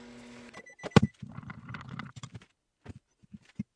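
A steady hum cuts off under a second in, then a sharp knock and about a second of rustling handling noise, followed by several light clicks: a glass measuring cup of melted plastisol being picked up and stirred, the stirrer tapping the glass.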